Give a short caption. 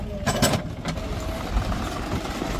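Diesel engine of an earthmoving machine running steadily.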